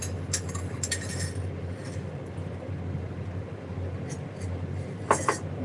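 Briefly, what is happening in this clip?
Dishes and glassware clinking as they are handled on a kitchen counter.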